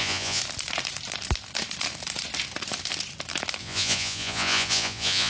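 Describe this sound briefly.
Wooden bonfire of broken planks burning and crackling, a dense, irregular run of snaps and pops.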